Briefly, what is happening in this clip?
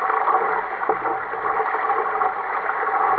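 Sea water rushing and splashing along the hull of a sail-rigged Ocean Kayak Prowler 13 with outriggers as it moves through choppy water under sail. It is a steady, muffled rush with small knocks scattered through it.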